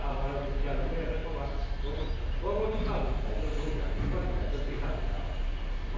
花蓮市民有里, Taiwan - in front of the temple
Walking in the small streets, Sitting in front of the temple, Traffic Sound, Elderly voice chatting
Binaural recordings
Zoom H4n+ Soundman OKM II